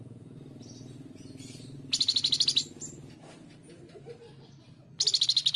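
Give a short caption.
Flamboyan (tledekan jati) songbird singing: three short high chirps.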